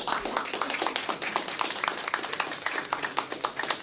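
A small audience applauding: many pairs of hands clapping, with separate claps standing out.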